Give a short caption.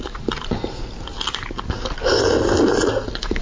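Close-miked eating sounds of beef bone marrow: wet sucking and chewing as the marrow is drawn out of a braised bone section, with several bursts of slurping and many sharp mouth clicks.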